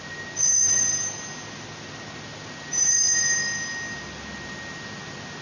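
Altar (Sanctus) bell rung at the elevation during the consecration of the Mass: two bright strikes a little over two seconds apart, each ringing out and fading over about a second.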